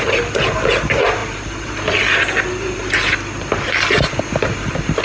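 Kitchen utensil sounds from mixing a thick pancake batter: scattered light clicks and clinks with short scraping passes, and a sharper knock about four seconds in.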